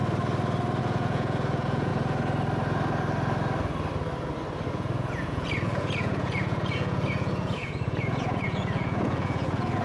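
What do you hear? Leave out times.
Small commuter motorcycle engine running steadily while riding at low speed, heard from the rider's seat.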